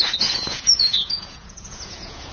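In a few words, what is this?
songbird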